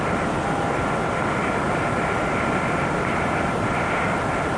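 Steady, even rumbling noise with a faint high tone running through it, unchanging throughout.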